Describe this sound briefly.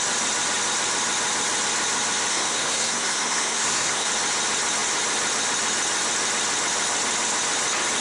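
Sawmill saw line and roller conveyors running, with boards being ripped into strips. The noise is loud and even, with no breaks.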